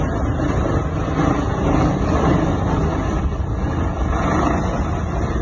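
Sea waves breaking on a sandy shore, a steady rushing noise with a deep rumble, mixed with wind buffeting the phone's microphone.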